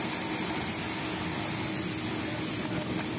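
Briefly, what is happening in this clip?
Steady din of industrial sewing machines running on a garment factory floor: an even mechanical whir with a constant hum under it.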